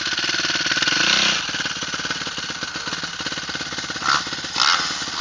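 Motocross bike engine idling, swelling briefly about a second in. There are two short, sharp noises near the end, and the second is the loudest.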